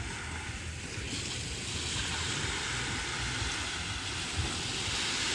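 Small sea waves breaking and washing up onto a pebble beach, swelling louder in the second half, with wind rumbling on the microphone.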